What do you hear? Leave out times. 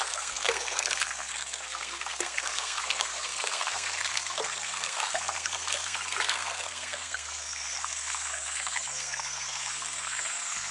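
Water trickling and splashing in a dense crackle of small splashes.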